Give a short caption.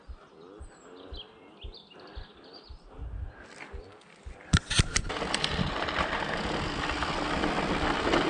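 Wind rushing over the microphone and dirt-track rolling noise from a mountain bike under way.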